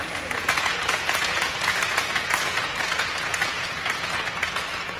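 Applause: many hands clapping steadily, filling the ice rink.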